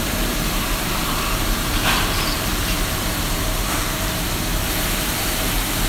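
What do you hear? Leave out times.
CNC machining centre milling metal parts under flood coolant.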